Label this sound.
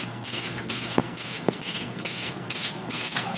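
spray can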